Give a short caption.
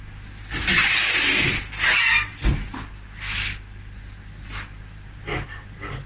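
Kitchen handling sounds during cooking.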